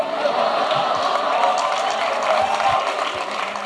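Audience applauding after a punchline, fading toward the end.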